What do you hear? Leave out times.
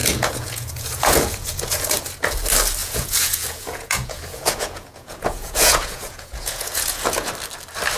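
Cardboard trading-card hobby box being opened and its foil card packs handled and ripped open: a run of irregular tearing, crinkling and rustling.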